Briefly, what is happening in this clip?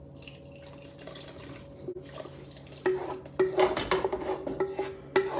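Thick Alfredo sauce being poured from a saucepan and scraped out with a wooden spatula, the spatula knocking and scraping against the metal pan.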